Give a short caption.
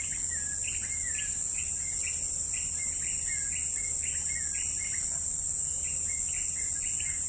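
A steady high-pitched insect drone.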